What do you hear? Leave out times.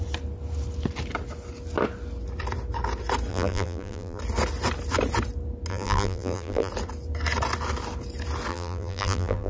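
Metal spoon scraping and scooping gritty potting mix into a small pot while repotting a succulent, grains rattling and trickling, with scattered clicks of the spoon on the pot.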